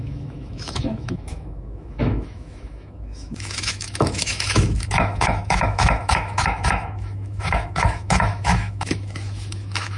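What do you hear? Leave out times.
Kitchen knife chopping vegetables on a wooden cutting board.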